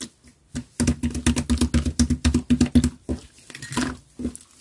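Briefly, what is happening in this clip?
Clear jelly slime being kneaded and squeezed by hand, giving quick wet clicking and popping sounds.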